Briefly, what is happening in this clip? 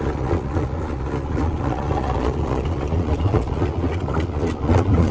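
Large jaw rock crusher running: a loud, steady, heavy mechanical drone.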